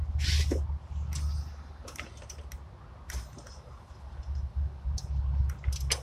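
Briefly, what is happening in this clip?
Compression air puffing out of cylinder one's spark plug hole past a fingertip as the Ford small-block Windsor V8's crank is turned by hand and the piston rises on the compression stroke toward top dead center, with scattered clicks of the wrench working the crank bolt.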